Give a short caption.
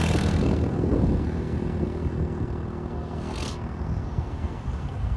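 A motor vehicle passes close by.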